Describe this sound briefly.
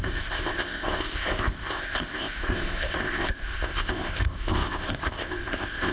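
Horizontal CNC mill drilling solid steel with a 2.5-inch Kennametal KSEM Plus drill under flood coolant: a steady low rumble of the spindle and cut, with coolant hiss and scattered sharp clicks of flying chips.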